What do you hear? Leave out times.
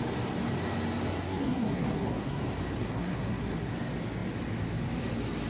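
Toyota Calya's 1200cc dual VVT-i four-cylinder engine idling with a steady hum.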